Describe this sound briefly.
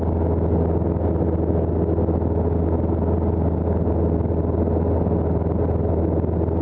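Cessna 172's piston engine and propeller running steadily in flight, a constant low drone heard from inside the cabin.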